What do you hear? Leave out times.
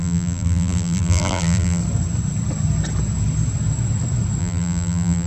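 Outdoor ambience.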